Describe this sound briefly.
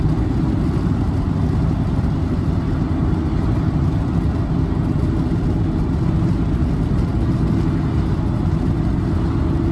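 Road noise inside a car cruising at highway speed: a steady drone of tyres and engine with a constant low hum and no change in pace.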